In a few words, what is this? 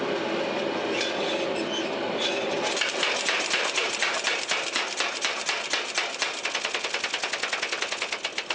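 power hammer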